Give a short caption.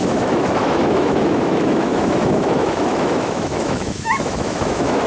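Steady wind noise buffeting the microphone.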